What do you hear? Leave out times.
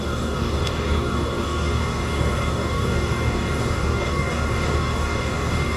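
A 30-year-old Rheem 1.5-ton air conditioner condensing unit running: steady hum of the compressor under the even noise of the condenser fan blowing, with no change in pitch or level.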